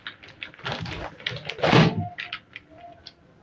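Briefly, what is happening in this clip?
A wooden pin knocking on chicken pieces sealed in a plastic zip-lock bag, pounding them into one flat slab.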